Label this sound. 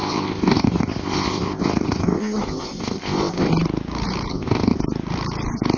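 cat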